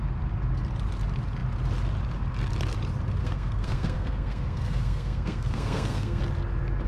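Plastic wrapping on new mattresses crinkling and rustling in a few bursts, the strongest about six and seven seconds in, over a steady low rumble.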